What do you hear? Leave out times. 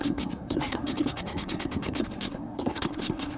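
Ratchet head of a torque wrench clicking in quick runs with short pauses, as the crown-wheel bolts on a differential carrier are tightened to 46 foot-pounds.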